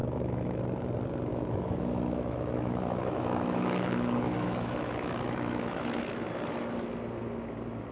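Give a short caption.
Helicopter flying over.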